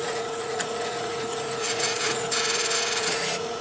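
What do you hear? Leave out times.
Drill press running with a steady hum while a hole saw cuts into steel plate: an uneven scraping rasp with scattered clicks from the teeth and chips.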